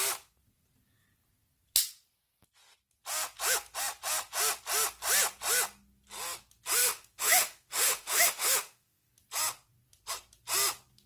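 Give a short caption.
Bosch PSR 1800 LI-2 18 V cordless drill driver spinning with no load in many short trigger pulls, each whirring up and winding down.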